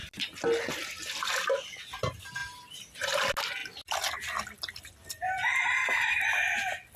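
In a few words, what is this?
rooster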